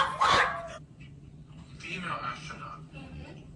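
A loud, sharp dog-like yelp in the first second, then a quieter wavering whine about two seconds in, from something the man on the bed cannot place.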